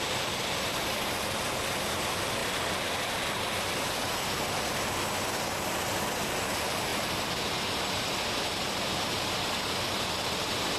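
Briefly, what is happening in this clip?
Steady, loud cabin noise in the cockpit of a Cessna Grand Caravan on approach: the single turboprop engine and propeller running under the rush of airflow.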